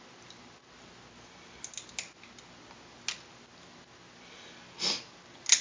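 Cooked crab shell being picked and cracked apart by hand: a few faint scattered clicks and snaps, then a short sniff about five seconds in and a sharper crack just after.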